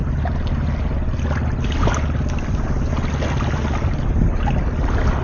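Wind buffeting the microphone with a steady low rumble, over small waves washing gently onto a sandy shore, with soft swishes of water about one and a half seconds in and again near the end.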